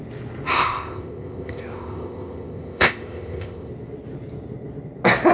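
Handling noise from a leather handbag with metal hardware: a brief soft rustle near the start and a single sharp click about three seconds in, over quiet room tone.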